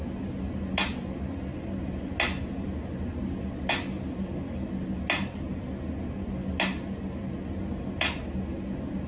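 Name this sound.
metronome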